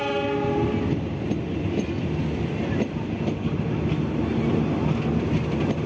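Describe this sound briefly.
A diesel locomotive pulls a passenger train past with its engine running.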